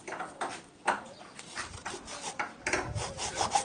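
A hand-held hacksaw blade scraping and cutting into the plastic case of a sealed dry-cell battery, in short, uneven strokes.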